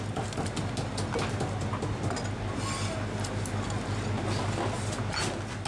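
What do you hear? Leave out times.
Heavy Chinese cleaver chopping braised meat on the bone against a thick round wooden chopping block: irregular knocks, some in quick runs, over a steady low hum.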